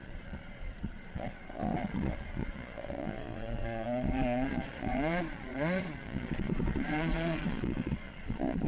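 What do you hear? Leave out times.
Dirt bike engine revving up and down over and over.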